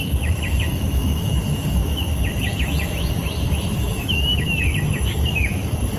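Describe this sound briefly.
Riverside ambience.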